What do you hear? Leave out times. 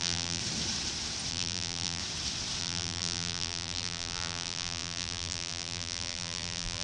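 Heavy rain pouring down in a continuous hiss.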